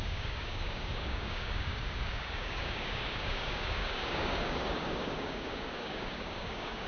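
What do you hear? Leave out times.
Sea surf breaking and washing up a shingle beach, swelling and easing as each wave comes in, with wind buffeting the microphone as a low rumble underneath.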